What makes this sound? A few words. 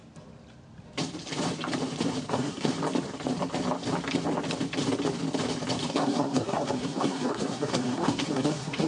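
water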